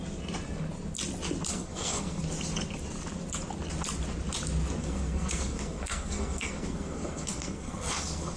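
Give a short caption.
Close-miked chewing of a mouthful of rice and fish curry, with many irregular, wet mouth clicks.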